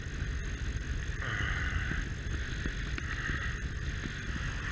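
Motorcycle underway: a steady low engine and road rumble with wind noise on the microphone.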